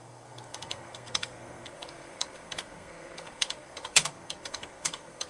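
Typing on a computer keyboard: irregular, scattered keystrokes that start about half a second in.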